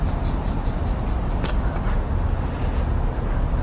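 Steady low rumble of background noise inside an air-supported sports dome. Faint rapid ticking runs through the first couple of seconds, and a single sharp click comes a little before the middle.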